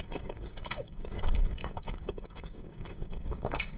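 Close-up chewing and mouth sounds of someone eating, with irregular small smacks and a couple of sharper clicks of a metal fork against the dishes, about two seconds in and near the end.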